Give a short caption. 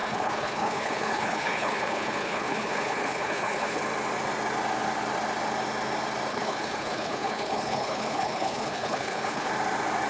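Hose-fed airbrush spraying red paint in a steady hiss over the constant hum of the small air compressor that feeds it.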